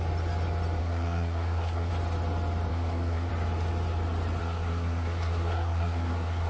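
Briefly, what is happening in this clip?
Tractor diesel engine running steadily under load while pulling a corn planter, heard from inside the cab as a loud, even, low drone with a steady hum.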